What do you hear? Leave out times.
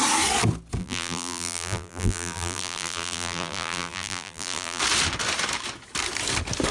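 A cardboard shipping box being torn open and rummaged.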